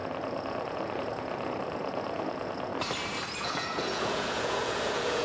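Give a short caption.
Small electric motors and mechanism of a motorised kinetic machine running with a steady whirring.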